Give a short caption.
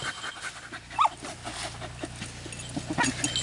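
Jagdterriers barking at an armadillo.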